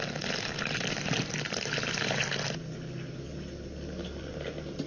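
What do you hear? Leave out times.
Water poured from an enamel kettle into flour in a metal basin.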